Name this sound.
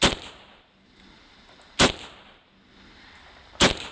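rifle gunshots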